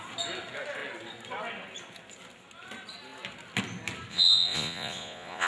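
Basketball game in a school gym: crowd voices with ball bounces on the hardwood and a sharp knock about three and a half seconds in. Just after it comes a short, loud referee's whistle blast, stopping play for a foul.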